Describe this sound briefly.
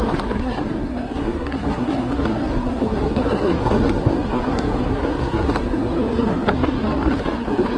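Wind buffeting the microphone and the rolling noise of a Cube Stereo 150 TM full-suspension mountain bike descending a dirt trail.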